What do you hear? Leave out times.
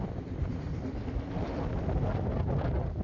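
BNSF double-stack container train rolling past, a steady rumble and rattle of the cars on the rails, with wind buffeting the microphone.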